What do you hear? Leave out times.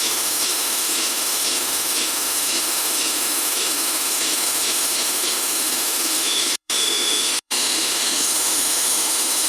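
Homemade belt grinder running, its abrasive belt sanding a wooden knife handle.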